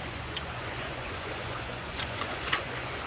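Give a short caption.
Steady outdoor ambience: a constant high-pitched insect drone over an even hiss, with scattered faint clicks.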